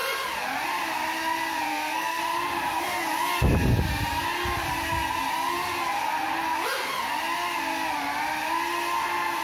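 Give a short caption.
Small ducted FPV quadcopter flying on broken propellers: a steady motor and propeller whine of several tones that rises and falls in pitch with the throttle.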